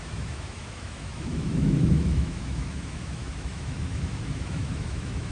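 Steady rain with a low rumble of thunder that builds about a second in, is loudest around one and a half seconds in, then fades back into the rain.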